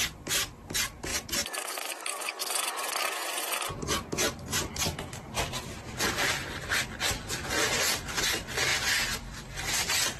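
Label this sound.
foil scrubbing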